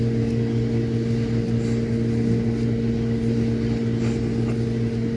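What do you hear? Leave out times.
Steady low electrical hum, as from a household appliance's motor.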